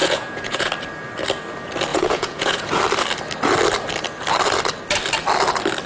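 Glass of a neon lamp tube being bitten and chewed, a run of irregular crunches and crackles that grow louder about halfway through.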